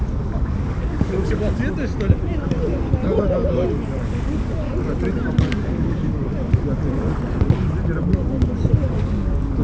recording from the Sonic Surveys of Tallinn workshop, May 2010